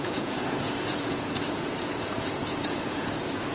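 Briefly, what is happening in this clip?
A pen writing on paper: faint scratching strokes.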